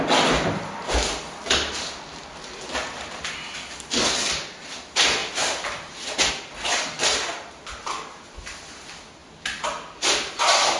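Plastering trowel scraping and sliding over a wet corner-cement set coat on a wall, in repeated sweeping strokes about one a second.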